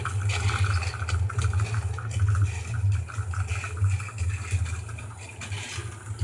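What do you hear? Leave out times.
Plarail battery-powered toy train running on its plastic track, its small motor whirring with a fine rattle of gears and wheels, loaded with a full Coca-Cola can.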